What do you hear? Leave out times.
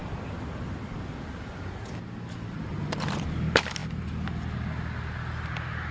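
Plastic tackle box and lures being handled.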